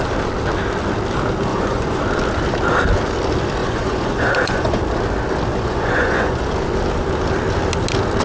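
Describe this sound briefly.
RadRover electric bike rolling along a paved trail.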